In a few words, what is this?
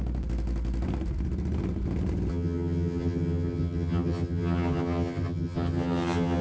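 ATV exhaust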